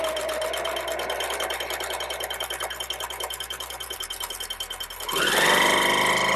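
Janome HD9 straight-stitch sewing machine stitching through taffeta, its needle mechanism clattering in a fast, even rhythm for about four and a half seconds. After a brief pause it gives a louder, higher whirring run of about a second and a half near the end, then stops.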